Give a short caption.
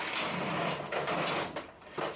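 Plastic and metal parts of a Lavazza Espresso Point EP 2100 espresso machine being handled and wiped during cleaning: irregular clunks and knocks with stretches of scraping and rustling.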